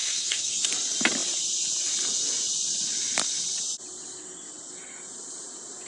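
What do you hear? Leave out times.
Steady high-pitched insect chorus from the creekside woods.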